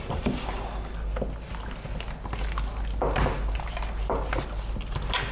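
A gloved hand rubbing olive oil and seasoning into raw spatchcocked chickens in a plastic tub: soft wet squishing of the skin with a few short slaps, the sharpest about three seconds in.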